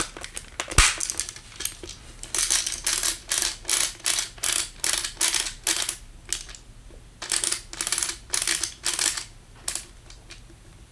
Sound effects > Objects / House appliances
Airsoft MP5 Mag charging the spring feeder - Djimic3 Split mono
Reminder to never point anything gun like (toy or not) at people. If you know it's empty, if you know it's safe, please still practice good gun handling and respect. Subject : A electric airsoft MP5. Date YMD : 2026 January 23 Location : France Indoors. Hardware : DJI MIC 3 left = Trigger/motor. Dji mic 3 Right = Barrel mic. Weather : Processing : Trimmed and normalised in Audacity. Notes : Tips : There were 4 mics (NT5 Overhead, NT5 Motor/trigger, DJi MIC 3 trigger/motor, Dji Mic 3 barrel exit). No stereo pair really, but two recordings are grouped as a mono pair for safe-keeping and timing/sync. I suggest you mess with splitting /mixing them to mono recordings. If you know it's empty, if you know it's safe, please still practice good gun handling and respect.
MP5, Air-soft, DJI, Airsoft, spring, Charging, MIC3, feeding, Mono, winding, Mag